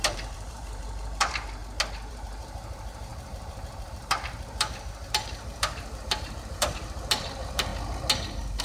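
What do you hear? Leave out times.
Dump truck engine running while the raised bed tips out a load of sand.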